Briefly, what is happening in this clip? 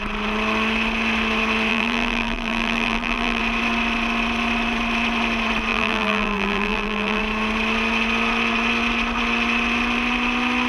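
Sport motorcycle engine heard on board, revs climbing and falling as it pulls away and changes up through the gears.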